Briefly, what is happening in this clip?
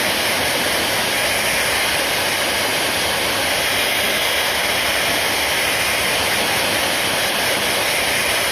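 Handheld hair dryer running on a steady blast of air, its rushing blow and motor hum close up, with two slight dips in level.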